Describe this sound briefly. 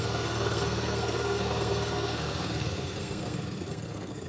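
Electric hand mixer running, its beaters whipping egg whites in a glass bowl.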